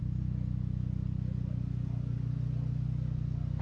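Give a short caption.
Car engine running at low speed close by: a steady, unchanging low hum.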